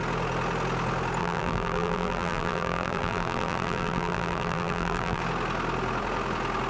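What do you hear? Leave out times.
A vehicle engine running steadily throughout.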